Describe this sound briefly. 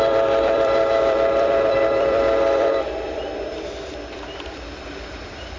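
Passenger train's air horn sounding a chord of several steady notes.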